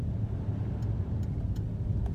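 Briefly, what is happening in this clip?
A car driving on a wet road, heard from inside.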